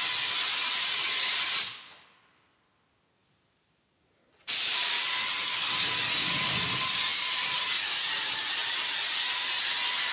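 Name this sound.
spray gun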